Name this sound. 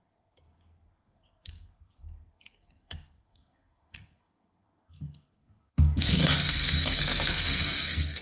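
electric motor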